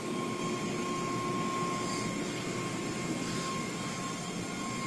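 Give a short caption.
Automatic tunnel car wash machinery running: a steady mechanical drone with a high whine, over the hiss of water spray as the cloth curtains sweep a car.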